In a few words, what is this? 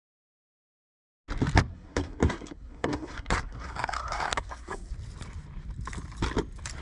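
boat gear handling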